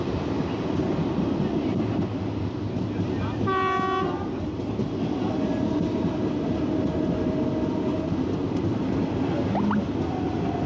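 Indian passenger train running at speed, heard from aboard: a steady rolling rumble and clatter of wheels on the track. About three and a half seconds in, the hauling WDM3A diesel locomotive sounds one short horn blast.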